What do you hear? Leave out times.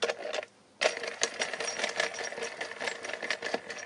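Gear train of a scratch-built, open-cased transaxle gearbox being turned over, its metal gear teeth meshing with a fast clicking clatter. The box is still dry, without oil, and has noticeable drag. A few scattered clicks come first.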